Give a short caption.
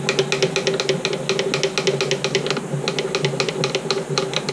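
Proxxon FF 230 mini mill's table being cranked along by its handwheel and leadscrew.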